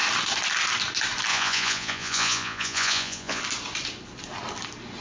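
Dense paper rustling and crinkling, a rapid run of crackles that fades away over about four seconds.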